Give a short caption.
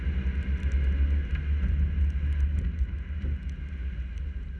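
A car driving on wet streets, heard through a GoPro mounted on its hood: a heavy, steady low rumble of engine, tyre and wind noise, with scattered small ticks of raindrops striking the camera case.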